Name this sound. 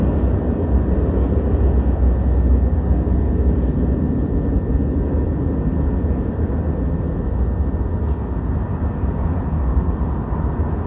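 room tone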